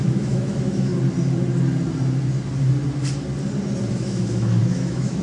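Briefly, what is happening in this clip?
Low, steady rumbling drone from the multimedia show's soundtrack over loudspeakers, with a few faint ticks.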